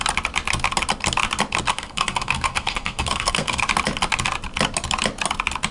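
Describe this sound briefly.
Steady fast typing on an Input Club Kira mechanical keyboard fitted with Hako Clear tactile box switches.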